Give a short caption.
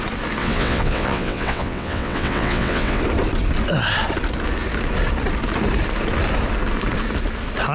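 A mountain bike riding fast down a dirt and rock singletrack. The knobby tyres rumble over the ground while the bike rattles and knocks over roots and rocks, giving a dense run of small clicks and clunks.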